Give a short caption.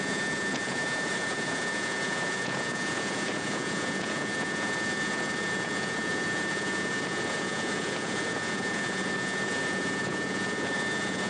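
Military aircraft jet engine running steadily: an even rushing noise with a constant high whine on top, holding the same level throughout.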